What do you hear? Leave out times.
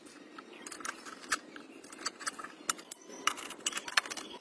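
Steel tractor gearbox parts being handled and fitted by hand: sharp metal clicks and knocks.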